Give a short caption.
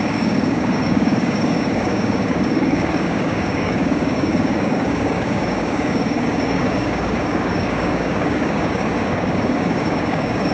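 Sikorsky S-64 Skycrane heavy-lift helicopter hovering low overhead with a lifting frame slung beneath it: a loud, steady rumble of rotor and turbine engine noise, with a thin high turbine whine over it.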